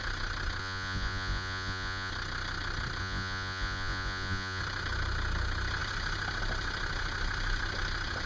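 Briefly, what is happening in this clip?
Land Rover Defender 90 TD5's five-cylinder turbodiesel engine running at low speed, heard close up from the bonnet.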